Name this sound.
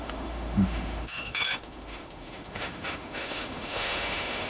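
cutlery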